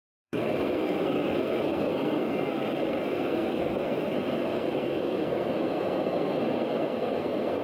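A blowlamp burner's flame burning steadily with a constant rushing noise and no engine rhythm, heating the vaporiser of an old Tangye stationary petroleum engine before it is started. The sound cuts in suddenly just after the start.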